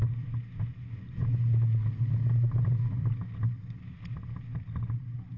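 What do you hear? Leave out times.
Mazda Miata's stock 1.6-litre four-cylinder engine running hard as the car is drifted, its note swelling and falling with the throttle.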